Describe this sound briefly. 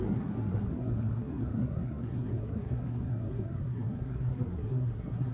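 Jet airliner passing overhead: a steady deep rumble with a faint hum, slowly fading as it flies away.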